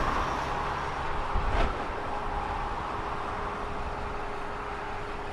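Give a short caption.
Heavy truck engine running as a prime mover pulls two tipper trailers slowly through an intersection, over steady road traffic.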